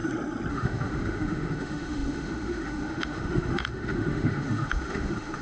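Underwater ambience heard through a camera housing: a steady low rumble, with five sharp clicks, two of them close together about three and a half seconds in.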